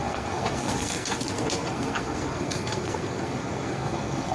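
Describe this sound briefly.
A flock of backyard chickens feeding, with a low continuous murmur of soft clucking and cooing.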